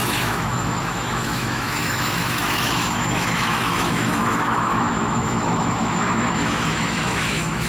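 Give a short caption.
Steady outdoor background noise.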